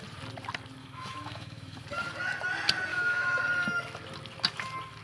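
Rooster crowing once, a single long held call of about two seconds that starts about one and a half seconds in. Two sharp clicks, one in the middle of the crow and one just after it.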